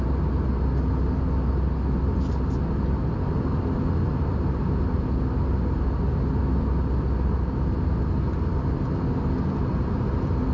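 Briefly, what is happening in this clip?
Steady cabin noise of an Airbus A320 in cruise heard from a window seat: a constant low rumble of engines and airflow with a faint steady hum. A few faint clicks come through it.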